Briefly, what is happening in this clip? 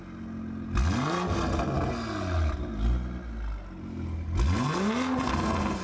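BMW M340i's turbocharged 3.0-litre inline-six being revved in about ten quick blips through a newly fitted Active Autowerke exhaust. Each rev rises and falls in pitch. The tone is round rather than raspy.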